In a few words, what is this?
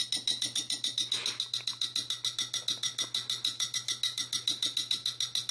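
coin on glass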